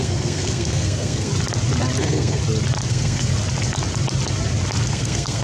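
Rain falling steadily, with frequent irregular sharp ticks of drops over a constant low rumble of wind on the microphone.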